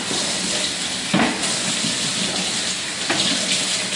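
Kitchen faucet running steadily into a stainless steel sink as a plastic bowl is rinsed under the stream, with two short knocks of the dish against the sink.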